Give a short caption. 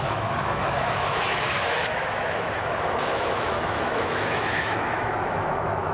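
Loud, steady roar of gas-fed flame bursts shooting from an artificial volcano.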